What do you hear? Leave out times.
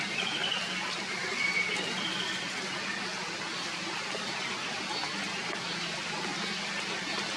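Steady heavy rain falling on forest foliage, an even hiss throughout.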